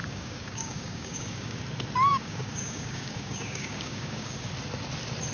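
Outdoor ambience with short, high chirps repeating throughout. A little over one and a half seconds in comes one louder arched animal call that rises and then falls, and a smaller falling call follows about a second and a half later.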